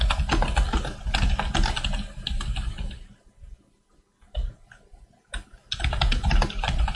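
Rapid typing on a computer keyboard in two bursts, with a pause of about a second and a few scattered keystrokes between them.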